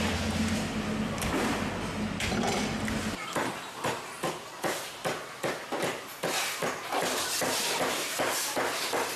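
A large knife chopping a whole fish crosswise into steaks on a cutting board: from about three and a half seconds in, a regular run of sharp chops, about two and a half a second, each blade stroke striking the board. Before that, a low steady hum with a few scattered knocks.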